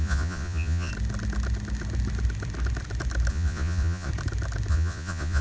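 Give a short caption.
Mouse scroll wheel clicking in quick, irregular runs of small ticks over a low steady hum.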